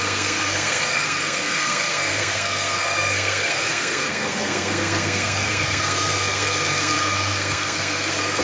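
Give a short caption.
Dreametech P10 cordless stick vacuum running steadily, its motor giving a high whine over a rush of air, with a low hum that comes and goes as the powered brush head is pushed across a hard floor.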